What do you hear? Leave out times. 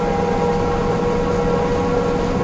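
Mercedes-Benz O305 city bus running with its diesel engine, a steady drone with a constant whine over a low rumble.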